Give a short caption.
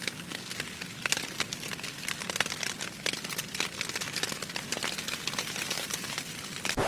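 Rain pattering hard on the tent, a dense patter of many sharp drop ticks.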